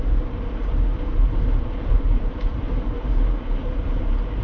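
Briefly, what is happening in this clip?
A bicycle rolling along an asphalt street, heard from a camera on the bike: a steady low rumble of tyres on the road and moving air.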